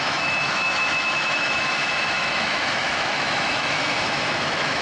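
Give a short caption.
A Boeing C-17 Globemaster III's four turbofan jet engines running at taxi power.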